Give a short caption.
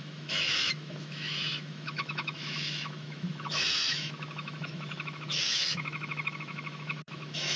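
Barn owl nestlings calling in the nest box.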